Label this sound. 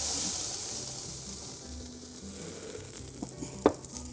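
casserole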